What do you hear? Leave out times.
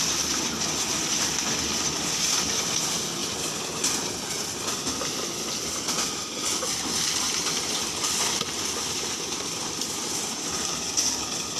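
Coconut dehusking machine running steadily, its rollers tearing the husks off coconuts as they are fed in, making a continuous loud mechanical rattle.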